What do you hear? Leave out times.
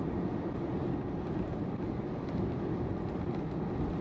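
Steady road and engine rumble heard from inside the cabin of a moving car.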